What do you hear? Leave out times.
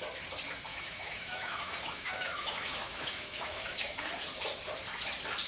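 Steady wash of water after rain, dripping and trickling, with many faint scattered patters.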